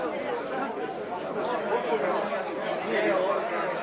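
Many voices talking at once among people seated at tables in a crowded room: a steady, unbroken hum of overlapping conversation with no single speaker standing out.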